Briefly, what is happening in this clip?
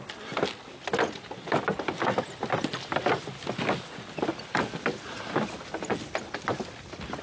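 Footsteps on a wooden boardwalk.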